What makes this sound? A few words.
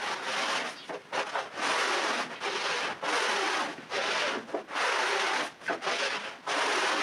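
carpet scrubbing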